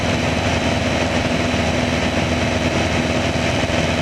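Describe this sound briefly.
Piper PA-28 Archer's four-cylinder Lycoming engine and propeller droning steadily in cruise, heard from inside the cabin.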